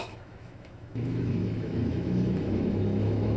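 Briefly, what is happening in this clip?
A few light knocks of cookware being set down.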